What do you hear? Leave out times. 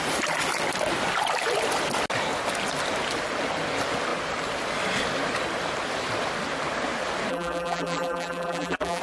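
River water flowing over shallows, with splashes and sloshing as hands pull branches and debris from around a pump's suction hose.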